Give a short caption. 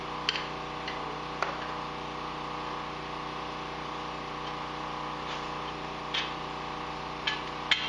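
Scattered sharp metallic clicks and clanks as the exhaust springs are unhooked from the muffler of an Arctic Cat F-series snowmobile with a spring hook.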